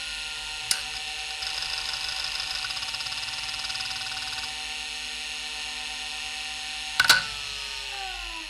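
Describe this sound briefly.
Maxtor 8051A 3.5-inch IDE hard drive, 3484 rpm, finishing its spin-up with a rising whine.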